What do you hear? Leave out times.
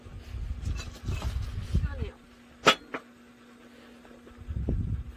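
Handling noise as tableware is set down on a low wooden table: soft low thuds and a few sharp clicks.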